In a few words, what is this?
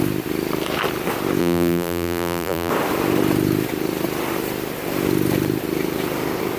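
cat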